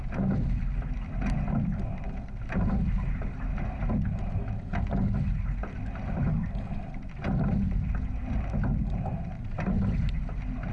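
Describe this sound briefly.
Rowing shell under way: water rushing past the hull and oar.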